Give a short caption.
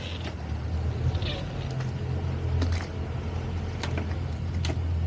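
Towboat's outboard engines throttled up, a loud, steady low rumble under load while maneuvering the boat it is towing.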